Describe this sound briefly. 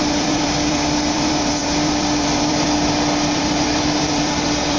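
Philicam four-spindle ATC CNC router cutting a wood panel, its spindle running steadily under the whoosh of the dust-extraction hoods.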